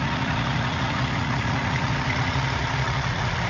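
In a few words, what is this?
fire engine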